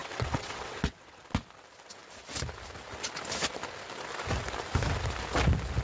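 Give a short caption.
Nylon tent fabric and gear rustling as someone moves and handles things inside a small dome tent.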